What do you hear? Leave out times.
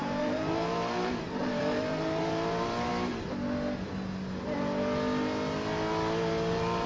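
Rally car engine heard from inside the cockpit, accelerating hard with the pitch climbing and dropping at each quick upshift.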